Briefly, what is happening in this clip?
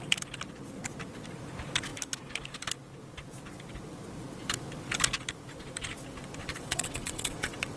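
Typing on a computer keyboard: an uneven run of quick key clicks with short pauses, over a low steady background hum.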